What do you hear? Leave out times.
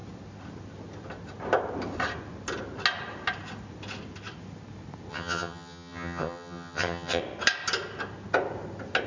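Irregular metallic clicks and knocks, in clusters over a steady low hum, from adjusting the sawhead on the left pylon of a Logosol B751 band sawmill. The sawhead is being raised slightly on that side to bring the blade level with the log bed.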